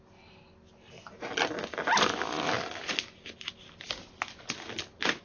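Something crinkly being handled by hand. A dense crinkling rustle starts about a second in, then breaks into a run of short, sharp crackles.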